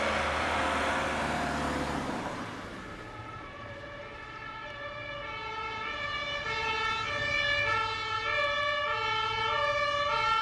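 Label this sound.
siren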